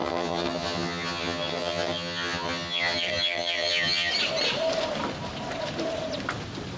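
Birds calling: a dove-like cooing repeated over and over, joined about two and a half seconds in by a fast, high chirping trill that lasts about a second and a half.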